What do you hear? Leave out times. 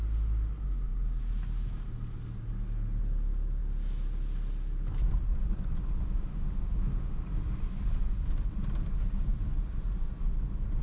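Pickup truck driving, heard from inside the cab: a steady engine drone with low road rumble.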